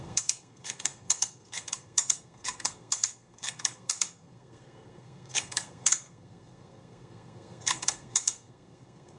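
Synchro-Compur leaf shutter mechanism from a Kodak Retina IIIc being worked by hand, giving a run of sharp metallic clicks, often in quick pairs: about a dozen in the first half, then three more and then four more near the end.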